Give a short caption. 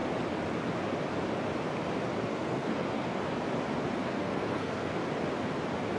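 Steady, even rushing of running water that does not change throughout.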